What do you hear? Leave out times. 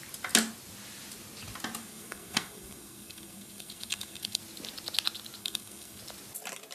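Chipmunk eating pomegranate seeds and moving about a plastic tray: irregular small clicks, taps and nibbling sounds.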